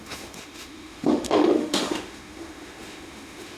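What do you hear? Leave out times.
Chow Chow puppy's paws and claws tapping and scuffling on a hardwood floor as it moves about playing.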